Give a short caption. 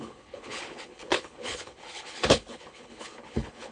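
Hard foam packing insert being worked out of a snug cardboard box: foam scraping and rubbing against the cardboard, with scattered knocks.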